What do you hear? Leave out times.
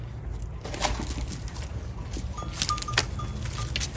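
Flock of sheep moving about in a tight group.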